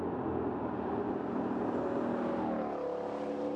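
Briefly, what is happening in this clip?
A Ford Mustang Shelby GT500's supercharged 5.2-litre V8 revving hard through its exhaust. Its pitch climbs and drops back several times.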